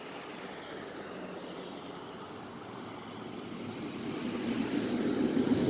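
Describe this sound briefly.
Two-car Tatra T3 tram (MTTA-modernised) pulling away from the stop and passing close by.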